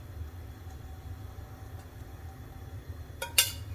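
A steady low hum with a short burst of sharp clinks of a kitchen utensil against a pan about three and a half seconds in, as ghee is poured into a nonstick pan.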